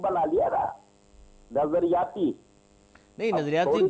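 A man talking in short bursts with pauses between them, over a steady electrical hum and a faint, steady high-pitched whine.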